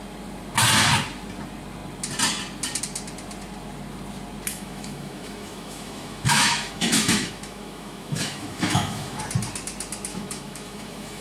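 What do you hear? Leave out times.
Handling noises while topping raw pizzas with ham and mushrooms: a few loud rustling bursts.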